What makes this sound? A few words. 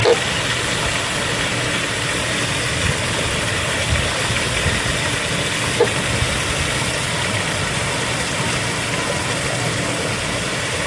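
ambient noise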